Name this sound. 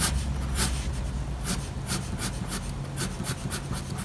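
pen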